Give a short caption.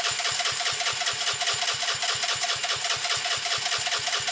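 Electric starter cranking a Gilera DNA 125's single-cylinder four-stroke engine.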